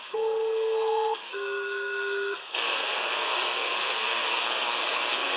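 SELCAL selective-calling tones from an ARINC HF ground station, received on a shortwave receiver in upper sideband: two pulses of about a second each, each a pair of steady tones sounded together, with a short gap between them. This code alerts one particular aircraft's crew to a call. About half a second after the second pulse, steady shortwave static hiss comes back.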